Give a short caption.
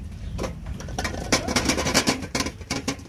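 Kumquats tumbling from a stainless steel pot into a perforated steel steamer tray.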